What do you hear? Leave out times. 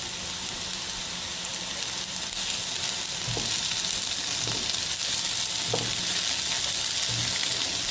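Chopped onions sizzling in oil in a non-stick frying pan as they are sautéed soft, stirred with a silicone spatula that knocks and scrapes against the pan now and then.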